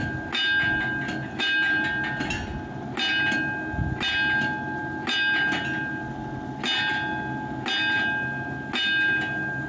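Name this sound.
level crossing bell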